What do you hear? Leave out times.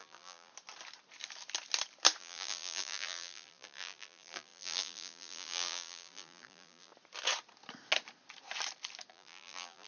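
Trading-card pack wrappers and box wrap being torn open and crumpled, in a run of short, irregular rips and crinkles as a box of Topps Stadium Club baseball card packs is opened.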